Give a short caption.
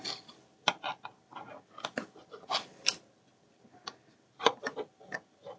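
A spoon clicking and scraping in a small bowl of ice cream as it is eaten, in irregular sharp clinks.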